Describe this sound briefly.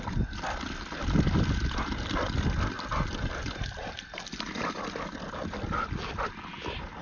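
Water trickling and splashing from a self-closing tap while a dog laps at it, with irregular small clicks and splashes.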